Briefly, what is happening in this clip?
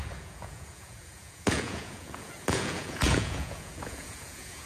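Aerial firework shells bursting overhead.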